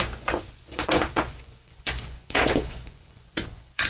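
Quarter-inch instrument cable being handled and its jack plug pushed into a guitar pedal's input: a series of about seven light knocks and clicks as plug and cable strike the desk and the pedal's metal case.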